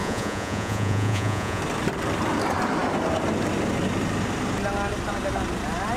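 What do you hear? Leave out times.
A vehicle engine idling.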